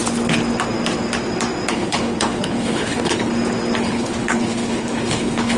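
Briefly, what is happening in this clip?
Disposable plastic gloves crinkling and clicking irregularly as hands work in them.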